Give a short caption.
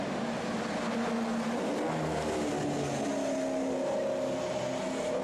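Range Rover Sport with a custom exhaust being revved hard, its engine pitch swinging up and down in repeated blips.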